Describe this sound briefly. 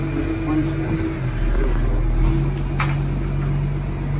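Boom crane's engine and hydraulics running with a steady low hum as it lowers a boat engine on its wire rope, with a few light metal clinks.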